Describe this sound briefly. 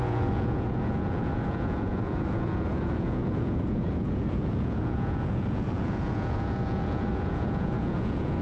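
Honda Talon 1000R's parallel-twin engine running hard at racing speed, heard from on board amid a loud, steady wash of wind and driving noise.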